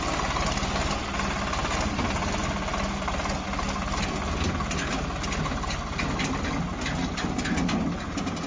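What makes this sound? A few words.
tractor engine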